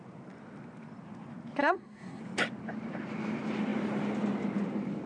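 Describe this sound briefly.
A vehicle passing on a nearby road.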